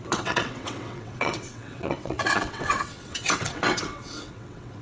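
Cutlery and steamed oyster shells clinking and knocking against plates and bowls as food is served at a table: a handful of separate sharp clinks, the loudest a little under four seconds in.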